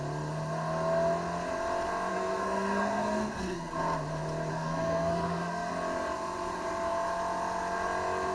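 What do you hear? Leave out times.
Citroën AX GTI's four-cylinder engine heard from inside the cabin under load at speed.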